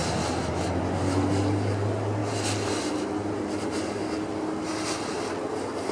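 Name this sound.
footsteps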